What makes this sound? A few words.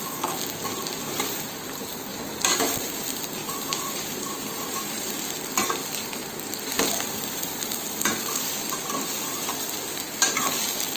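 frying food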